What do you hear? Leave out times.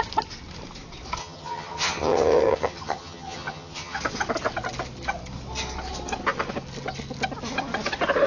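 Game chickens clucking in a pen: scattered clucks and short calls.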